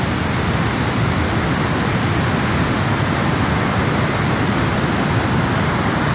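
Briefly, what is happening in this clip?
Montmorency Falls: a loud, steady, even rush of falling water.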